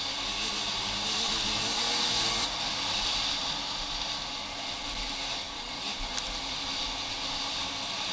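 Enduro dirt-bike engine running under throttle, its pitch wavering up and down as it revs, over a steady rushing noise.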